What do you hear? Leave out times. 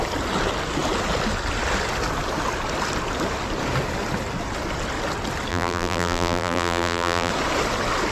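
Small waves washing and splashing over a sandstone rock shelf, a steady surge of surf.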